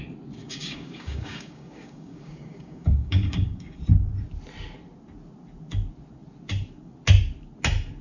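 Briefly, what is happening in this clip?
Aluminium part rubbed by hand on wet emery paper over a flat plate, lapping about five thou off its face.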